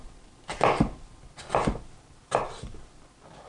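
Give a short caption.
Kitchen knife chopping a red bell pepper on a cutting board.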